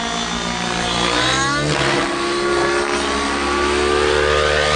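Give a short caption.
O.S. 105 nitro engine with a Powerboost tuned pipe, running at flight power in a Velocity 90 RC helicopter overhead, its pitch rising and falling as the helicopter manoeuvres and passes by. The engine is still running a little rich.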